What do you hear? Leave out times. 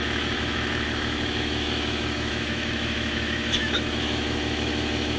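Jon boat's motor running steadily at high speed.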